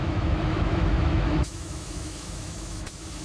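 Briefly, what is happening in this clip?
Gravity-feed paint spray gun hissing as compressed air atomises the paint, triggered in several long passes with short breaks between them, over a steady low hum.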